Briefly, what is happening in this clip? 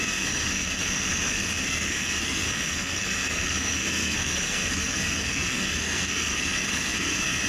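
Steady rush of wind and tyre noise from a car driving at speed on a paved road, with a steady high-pitched whine over it and no change in pace.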